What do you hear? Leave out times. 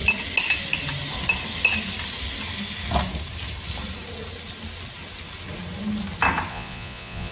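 Diced tomatoes sizzling as they hit hot oil in a frying pan.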